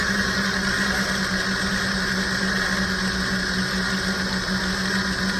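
FPV quadcopter's brushless motors starting abruptly as it is armed, then spinning at idle on the ground with a steady hum.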